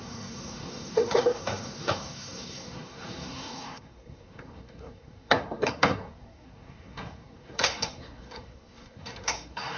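Dishes and utensils clinking and knocking as they are handled, in several short clusters, over a steady hiss that stops about three and a half seconds in.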